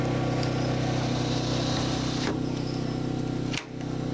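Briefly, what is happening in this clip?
Portable generator engine running steadily.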